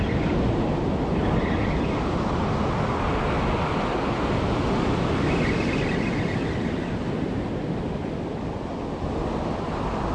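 Ocean surf breaking and washing up a sandy beach, a steady rush of noise, with wind on the microphone.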